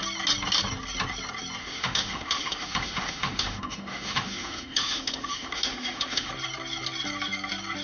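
Wire whisk beating a thin flour-and-oil paste in a stainless steel pot, a fast, irregular run of clicks and scrapes as the wires hit and rub the pot's sides and bottom.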